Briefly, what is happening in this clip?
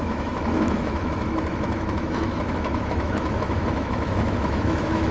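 British Rail Class 37 diesel-electric locomotive, with its English Electric V12 engine, running slowly on the approach. Its low engine drone grows steadily louder.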